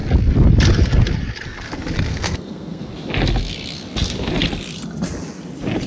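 Mountain bike riding a dirt forest trail: a loud rumble and rattle at first, then quieter, with scattered clicks and knocks from the tyres and frame.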